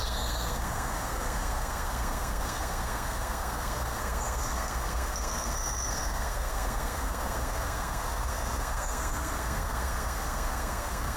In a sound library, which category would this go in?
Soundscapes > Nature